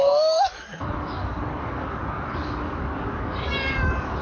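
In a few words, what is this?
cat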